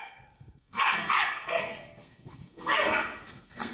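A puppy barking: two short, loud barks about two seconds apart, with a fainter yip near the end.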